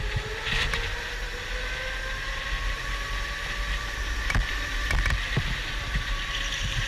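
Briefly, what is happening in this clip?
Electric go-kart's motor whining, its pitch rising and falling with speed through the corners, over a heavy low rumble, with scattered sharp knocks and rattles from the kart.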